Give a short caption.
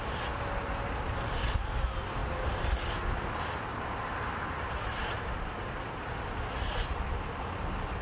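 Freeway traffic running past: a steady rumble of cars and trucks on the highway.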